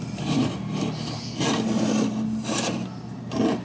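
An alarm clock being turned and slid on a wooden tabletop by hand, its case rubbing and scraping against the wood in uneven strokes, with a few light knocks near the end.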